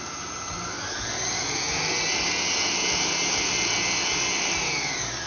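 Electric stand mixer running, its beater turning flour and cocoa into cake batter in a stainless steel bowl. The motor whine rises in pitch as it speeds up about half a second in, holds, and drops again near the end, over an uneven low knocking.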